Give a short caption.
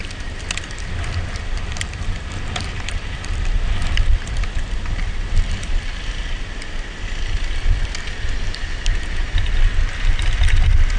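Bicycle riding over a snow-covered road, heard from a camera mounted on the bike.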